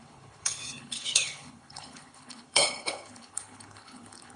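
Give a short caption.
Steel spoon scraping and clinking against a metal kadai while stirring thick spinach gravy, with several sharp knocks.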